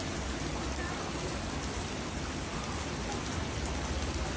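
Heavy rain falling steadily, with floodwater running through the street.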